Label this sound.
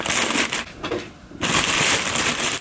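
plastic bag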